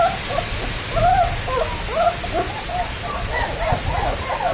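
Several German Shepherd puppies whining and whimpering in short, rising-and-falling cries that overlap and come thicker toward the end.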